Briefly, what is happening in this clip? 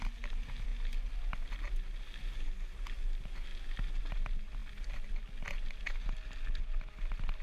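Mountain bike ridden over a rough trail, heard through a mounted action camera: a steady low wind rumble on the microphone, with frequent rattles and knocks from the bike.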